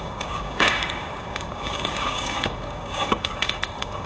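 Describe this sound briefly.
Drawknife stripping bark from a cedar log: scraping strokes with scattered small clicks and ticks of bark and wood.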